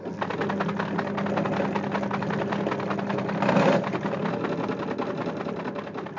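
Bench drill press running, its bit cutting into a soft aluminium brake plate to drill out a worn M8 thread hole. A steady motor hum with a fast rattle throughout, loudest about four seconds in, easing off near the end.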